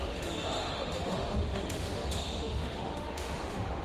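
Badminton rally: several sharp racket strikes on a shuttlecock, spaced under a second apart, over background chatter in a large sports hall.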